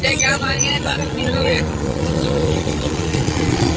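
Small motorcycle engine running with a fast, even firing pulse, its pitch creeping up in the second half as the bike moves off. Voices of people nearby over the first couple of seconds.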